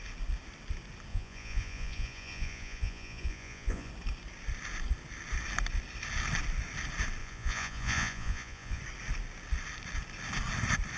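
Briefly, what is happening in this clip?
Skis sliding over groomed snow.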